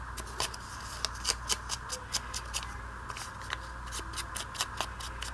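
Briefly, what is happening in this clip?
Foam ink blending tool scrubbed in quick, scratchy strokes against the torn edges of a book-page scrap, working distress ink in to make the paper look aged.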